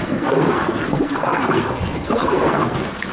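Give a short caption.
Kayak paddle strokes splashing and swishing through river water in repeated strokes as the kayak is turned around.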